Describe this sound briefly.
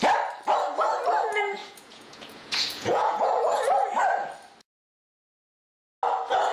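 A dog barking and yipping in quick bursts.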